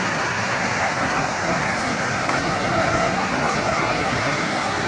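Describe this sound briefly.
Steady rushing roar of a waterfall, an even noise that holds level without a break.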